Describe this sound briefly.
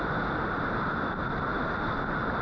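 Rushing whitewater of a river rapid heard close up from a kayak among the waves: a loud, steady rush of water with wind on the microphone.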